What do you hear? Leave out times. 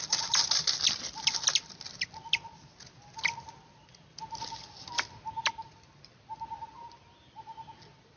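Hawk chicks and a rufous treepie at a nest.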